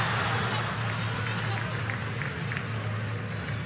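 Live soccer match field sound: a steady low hum and even background noise from the stadium, with a few faint short calls or ball touches from the pitch.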